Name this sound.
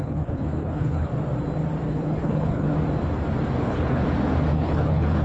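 traffic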